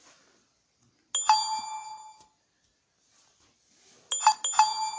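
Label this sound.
metal ring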